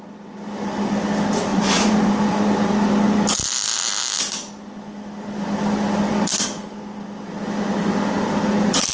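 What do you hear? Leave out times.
Millermatic 180 Auto-Set MIG welder tacking and welding a 1/4-inch rod ring.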